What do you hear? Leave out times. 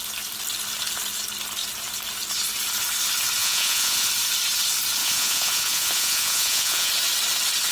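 Coated beef pieces sizzling steadily in hot olive oil in a stainless steel skillet.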